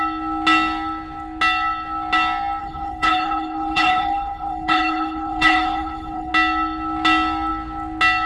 tandel, church, bells
The sound of the noon church bells on a sunny, mild windy late summer day. In the background the sound of traffic from the nearby main road.
Tandel, Kirche, Glocken
Das Geräusch der Mittagsglocken der Kirche an einem sonnigen milden windigen Spätsommertag. Im Hintergrund das Geräusch von Verkehr von der nahen Hauptstraße.
Tandel, église, cloches
Le son du carillon de midi à l’église enregistré un jour d’été ensoleillé et légèrement venteux. Dans le fond, on entend le bruit du trafic sur la grand route proche.
Tandel, Luxembourg